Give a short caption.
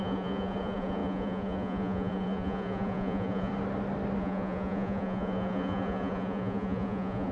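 Steady machinery hum of a container port: a constant low drone over a wash of noise.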